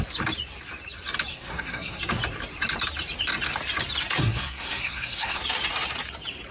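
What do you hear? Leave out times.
Green plastic mesh netting rustling and flapping as it is pulled and hung over a slatted bamboo coop wall, with scattered clicks and scrapes from handling.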